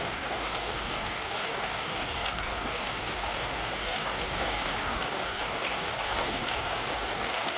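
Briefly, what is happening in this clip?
Steady splashing and churning water from a group of triathletes swimming front crawl in open water.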